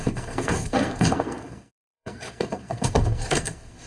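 Cardboard hobby boxes and their case being handled: a run of irregular thunks and knocks. The sound cuts out completely for a moment about two seconds in.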